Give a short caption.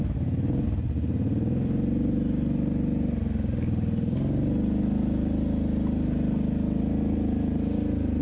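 Kawasaki KFX 700 ATV's V-twin engine running under way.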